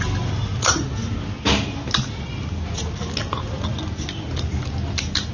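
Someone eating fried instant noodles with a metal fork: quiet chewing, with a few sharp clicks of the fork on the ceramic plate. The loudest click comes about half a second in.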